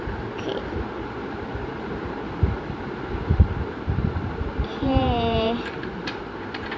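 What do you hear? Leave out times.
Steady room hum with a few light clicks and taps as small glass nail polish bottles and their brushes are handled on a glass tabletop.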